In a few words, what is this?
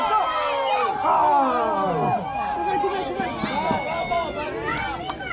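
crowd cheering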